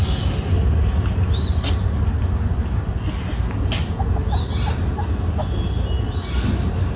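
Hen in a nest box while laying, giving faint short calls about every couple of seconds over a steady low rumble, with a couple of sharp clicks.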